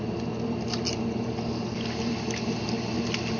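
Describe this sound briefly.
Hot oil in a deep fryer sizzling and bubbling as scoops of hush puppy batter are dropped in.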